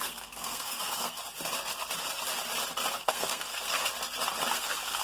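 Aluminium foil being crumpled and folded by hand around a rack of pork ribs: continuous crinkling and crackling.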